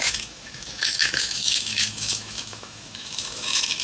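Silicone mould being peeled away from a resin casting: faint crackling and tearing as the silicone separates, with a sharper crack about a quarter second in and clusters of small crackles after.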